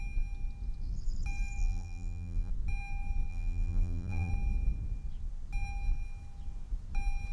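Level-crossing warning bell striking at a steady pace, about one short ringing stroke every second and a half, signalling that the crossing is being closed for an approaching train. A steady low rumble runs underneath.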